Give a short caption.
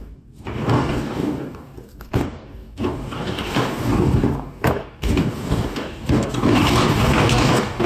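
Groceries being unpacked and set down on a kitchen counter: plastic tubs and yogurt cups knocking as they are stacked, with the rustle and handling of packaging between the knocks.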